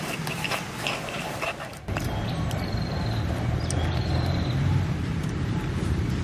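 Stone pestle grinding peppercorns in a stone mortar: sharp crunching and scraping for about the first two seconds. Then the sound changes abruptly to a steady low rumble, with a faint thin high-pitched tone twice.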